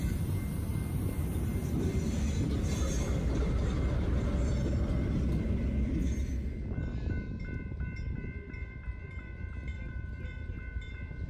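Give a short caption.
Freight train tank cars rolling over a grade crossing.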